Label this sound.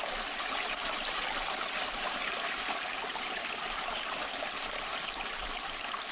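stream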